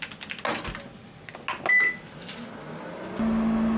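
Toshiba oven range door shut with a clunk, a control-panel click with a short beep about two seconds in, then the oven starting up with a steady hum as it begins to bake.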